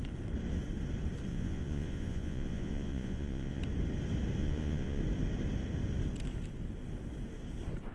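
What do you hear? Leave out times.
Wind buffeting the microphone of a camera carried in flight on a tandem paraglider: a steady low rumble that swells and eases a little.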